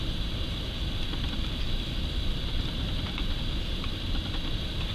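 Steady low rumble and hiss, with a few faint ticks in the second half as a metal loom pick knits loops over the pegs of a knitting loom.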